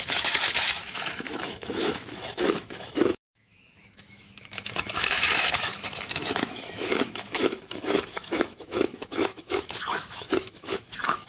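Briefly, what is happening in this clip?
Pink shaved ice being bitten and chewed, a dense run of rapid crisp crunches and crackles.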